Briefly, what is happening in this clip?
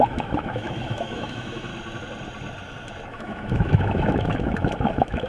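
Scuba diver breathing through a regulator, heard underwater through a GoPro's waterproof housing.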